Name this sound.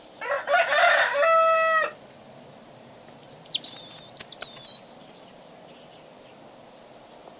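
rooster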